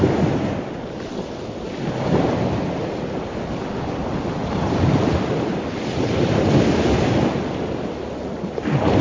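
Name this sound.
ocean waves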